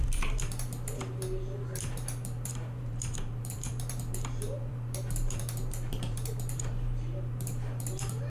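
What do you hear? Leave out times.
Irregular clicking and tapping of a computer mouse and keyboard keys while 3D modelling software is worked, over a steady low hum.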